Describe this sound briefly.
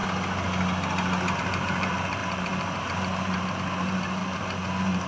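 Tracked rice combine harvester running steadily as it cuts and threshes rice: a low engine hum under a broad machine drone that grows louder as it passes close and fades as it moves away.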